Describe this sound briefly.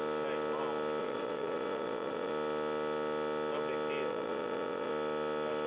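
Air compressor running steadily, a constant hum of several tones, feeding air to a forge while a knife blank heats.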